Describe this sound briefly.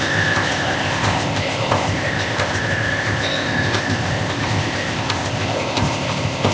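Automatic end sheet tipping machine running steadily.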